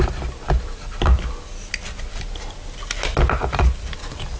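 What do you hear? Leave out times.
Irregular small clicks, taps and knocks of hands working the wiring, plastic connectors and casing of a TiMotion linear actuator motor while it is being reassembled.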